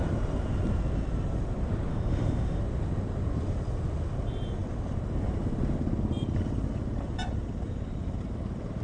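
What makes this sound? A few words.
motorcycle engine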